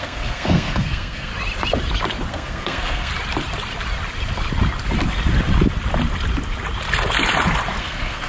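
Wind buffeting the microphone over choppy water slapping against the boat's hull, an uneven low rumble with a few light knocks.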